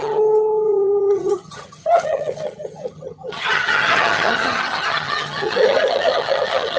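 Shrill, ghost-style laugh: a long held high wail, then a rapid cackling 'hihihi' falling in pitch, with a burst of hissing noise in the middle and a second run of cackling near the end.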